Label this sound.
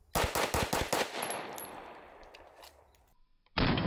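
pistol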